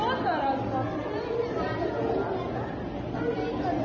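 Many young children's voices chattering and overlapping.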